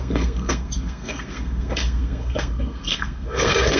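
Close-up mouth sounds of eating: quiet chewing with soft, scattered clicks, then near the end a louder, sustained slurp from a dish tipped up to the mouth.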